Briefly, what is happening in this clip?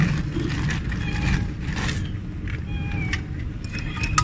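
Light, scattered clicks and creaks from a hanging weighing scale, its steel pan slung on rope, as sardines are handled in the pan and weighed.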